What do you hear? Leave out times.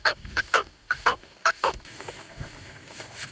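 A fowl clucking.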